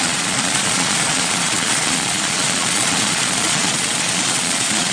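Claas Lexion 7500 Terra Trac combine harvester running steadily while cutting and threshing soybeans: an even, dense mechanical noise of engine and threshing works, a low hum under a wide hiss.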